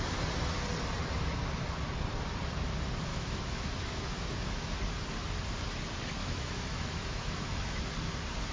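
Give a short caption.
Steady city traffic noise on a wet street.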